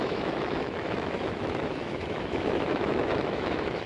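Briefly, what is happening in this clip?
A motorbike running at road speed, with a steady rush of wind and road noise over it.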